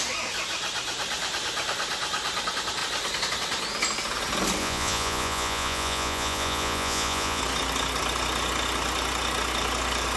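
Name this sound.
diesel engine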